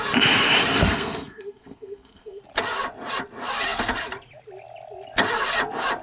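A car's starter cranking the engine in several short attempts that fail to start it.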